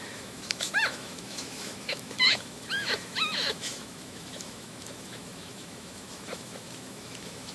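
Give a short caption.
Four-day-old Shih tzu–Bichon puppies squeaking and whimpering in short, high-pitched cries, some arching up and down in pitch.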